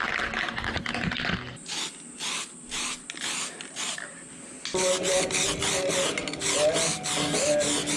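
Aerosol can of etch primer spraying onto aluminium in several short bursts, then in a longer, more continuous spray.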